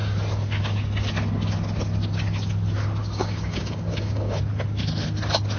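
Soft rustling and a few short clicks as a solar shower bag's buckle strap is fastened around a pine branch, with a sharper click about five and a half seconds in, over a steady low hum.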